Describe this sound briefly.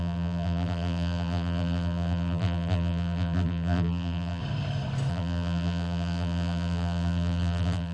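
Straight-piped Kenworth semi's diesel engine running steadily as it slowly pulls a loaded lowboy trailer, with a few knocks and clunks from the rig as it rolls over the bumpy dirt lane.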